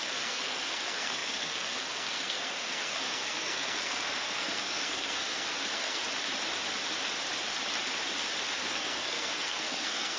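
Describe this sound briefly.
Steady splashing of many water jets from perforated pipes falling into fish-hatchery rearing tanks.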